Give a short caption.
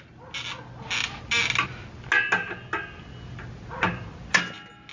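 Irregular metallic clicks and clinks from hand tools, with pliers working the springs and hardware of a drum brake.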